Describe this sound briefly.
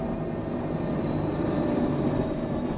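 Cabin sound of a Mercedes-Benz Citaro G articulated bus under way: its OM 457 hLA straight-six diesel runs, and whines from the drivetrain fall and rise in pitch.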